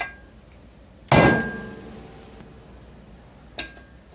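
A mallet strikes a screwdriver set against the governor shaft in a Predator 212's aluminium crankcase, to knock out the stubborn governor gear centre piece. There is one hard blow about a second in, with a short ringing after it, and lighter taps just before and near the end.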